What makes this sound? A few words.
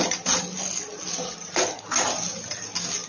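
spoon in pan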